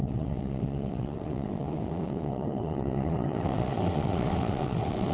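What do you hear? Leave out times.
Boeing 737 jet engines running at takeoff power, a loud steady roar that changes level suddenly several times as the footage cuts between takeoffs.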